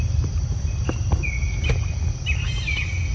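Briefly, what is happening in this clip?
Outdoor ambience: insects keep up a steady high-pitched drone over a constant low rumble.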